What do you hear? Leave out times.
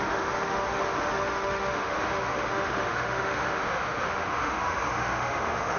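Case IH 845 XL tractor's diesel engine running steadily, loud as the tractor passes close over the microphone. After a brief gap it runs on more quietly as the tractor drives along the road with the seed drill raised.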